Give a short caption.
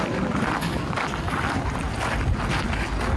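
Outdoor ambience of people talking in the background over footsteps crunching on gravel.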